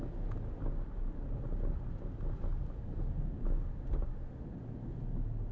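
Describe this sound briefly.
Toyota FJ Cruiser's 4.0-litre V6 running at low speed as the truck crawls over a rocky dirt trail. The engine hum swells and eases over uneven ground, with tyres crunching on rock and gravel.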